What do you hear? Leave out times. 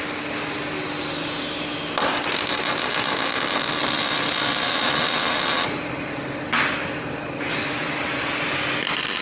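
Electric arc welding on a steel frame.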